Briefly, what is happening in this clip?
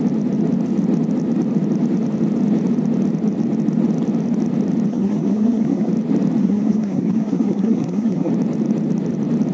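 Steady low rumble of jet engines and rushing air, heard inside the cabin of an Airbus A320-family airliner on descent.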